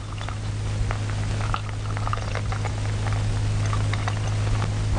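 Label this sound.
door lock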